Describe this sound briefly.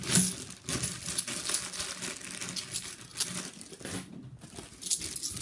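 £2 coins clinking together as they are picked up and sorted in the hand, mixed with the crinkle of the plastic coin bags. The handling goes in spells, with a couple of short pauses.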